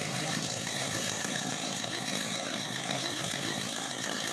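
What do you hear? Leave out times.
Farmall farm tractor's engine running steadily under load as it pulls a weight-transfer sled.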